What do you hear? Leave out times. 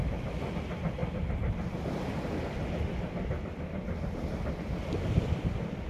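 Distant steam train running past as a steady rumble, with wind buffeting the microphone.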